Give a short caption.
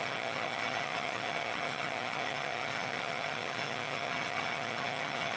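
Roskelley 14-inch by 40-inch engine lathe running with its spindle and three-jaw chuck turning: a steady mechanical whine with several constant high tones over an even hum, unchanging throughout.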